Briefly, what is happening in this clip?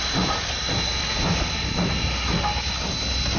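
Norfolk & Western 4-8-0 steam locomotive No. 475 working hard as it passes, its exhaust chuffing in a regular beat over a constant hiss of steam.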